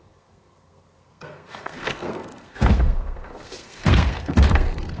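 Horror film soundtrack: a hush at first, then rising noise and heavy, deep thuds, one about three seconds in and a cluster a second later.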